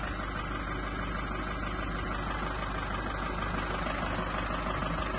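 1997 Ford Transit van's engine idling steadily.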